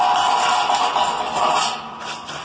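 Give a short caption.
Stick (shielded metal arc) welding with a 3/32-inch electrode on thin 14-gauge steel tube: the arc crackles and sputters with scattered pops over a steady low hum.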